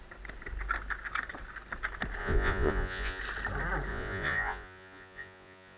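Firefighting-sport team handling suction hoses at the pump: running footsteps on paving, with knocks and clanks of the hoses and couplings and a scraping rumble as the hoses are dragged, busiest from about a half to four and a half seconds in.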